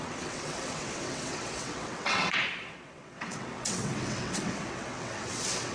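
Snooker balls clicking: two sharp clicks close together about two seconds in, then three lighter knocks over the next two seconds, over a steady background hiss.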